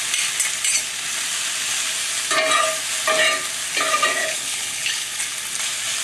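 Mushrooms and snow peas sizzling in butter and sesame oil in a cast iron skillet while being stirred, with a spatula scraping and knocking against the pan several times, mostly around the middle.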